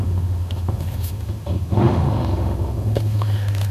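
Vinyl LP jackets being handled: cardboard sleeves scraping and sliding as records are lifted from a bin, with soft clicks, over a steady low hum.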